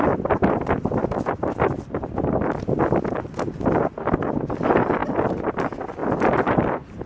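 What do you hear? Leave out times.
Paint-smeared boxing gloves repeatedly smacking bare skin, with irregular thuds and feet shuffling on dry grass, and voices grunting and laughing.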